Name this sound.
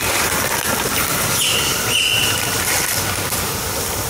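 monkey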